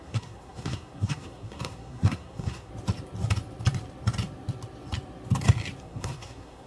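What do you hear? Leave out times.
A metal spoon scraping seeds and stringy pulp out of a halved raw butternut squash.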